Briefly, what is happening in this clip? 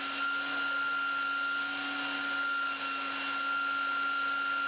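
Belt sander, clamped upside down and fitted with a coarse 40-grit belt, running steadily with a high whine as a wooden rod is ground into a tapered trunk.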